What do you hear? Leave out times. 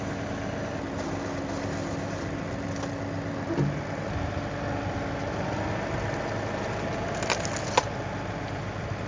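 John Deere compact tractor's diesel engine running steadily while it powers a loader-mounted hydraulic pole chainsaw cutting limbs overhead.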